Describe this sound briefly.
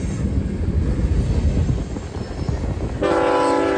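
Diesel freight locomotive air horn sounding the grade-crossing signal, two long blasts, one short and one long, over the steady rumble and clickety-clack of freight cars rolling past.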